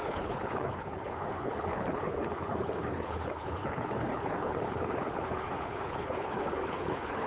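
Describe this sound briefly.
Inside a car's cabin at highway speed, driven hard in a race: a loud, steady mix of engine, tyre and wind noise.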